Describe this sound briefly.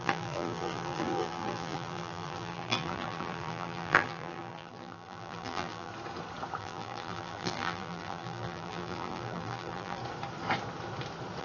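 Pot of Japanese curry (pork, potato and carrot) simmering on the stove with a steady hiss as curry roux blocks are stirred in with a spoon. Scattered sharp knocks of the spoon against the pan come through it.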